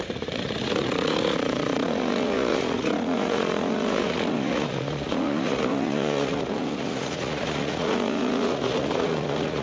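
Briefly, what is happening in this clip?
Four-stroke dirt bike engine ridden hard along a dirt trail, revving up and dropping off again and again as the throttle is worked and gears change.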